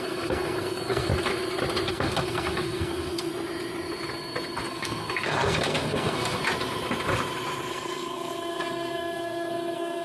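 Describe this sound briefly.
A hydraulic garbage compactor running with a steady humming whine from its motor and pump while the ram crushes a dresser. The dresser's laminated wood panels crack and crunch, with several louder bursts of breaking spread through.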